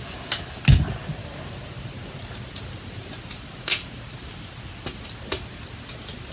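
LEGO pieces clicking and clacking as a TIE fighter's wing panel is handled, pulled off and pressed back into place: scattered light clicks, with a louder knock about half a second in and another sharp click about three and a half seconds in.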